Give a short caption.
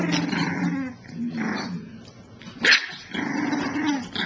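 Month-old Staffordshire bull terrier puppies growling at each other in play, in long low rumbles broken by three sudden sharp sounds.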